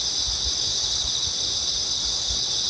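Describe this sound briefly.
A steady, unbroken high-pitched chorus of many insects at dusk, with a faint low rumble underneath.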